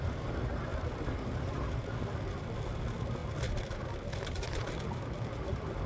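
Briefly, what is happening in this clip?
A scooter riding along a road: steady wind and road rumble on the microphone, with a few scattered clicks.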